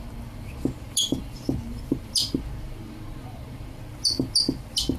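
Dog squeezing a small squeaky toy ball in its mouth, giving short, sharp high squeaks with soft knocks: a pair a little after one second, one more about a second later, then a quick run of four near the end.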